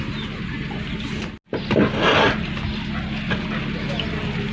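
Kitchen utensils handled at a wood-fired clay stove: a single sharp knock about one and a half seconds in, followed by a short scraping rustle, over a steady low hum.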